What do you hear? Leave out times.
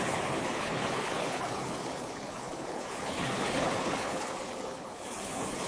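Ocean surf breaking and washing up a beach.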